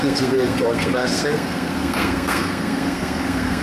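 A metal spoon knocks twice against a steel pan about two seconds in, over indistinct voices and a steady low hum.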